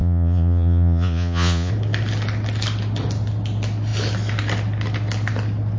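Plastic gummy-candy bag crinkling and rustling in the hands, in short crackly bursts, with soft chewing, over a steady low hum.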